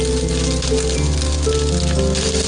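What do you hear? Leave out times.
Egg fried rice with shrimp sizzling in a nonstick frying pan as it is stirred and tossed with a wooden spatula, with many light taps and scrapes of the spatula on the pan.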